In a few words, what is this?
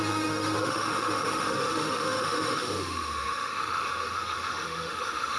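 backhoe loader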